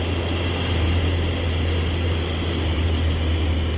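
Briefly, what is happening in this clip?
Triumph Sprint ST 955i's three-cylinder engine running at a steady cruise, with wind and road noise rushing past the bike-mounted microphone.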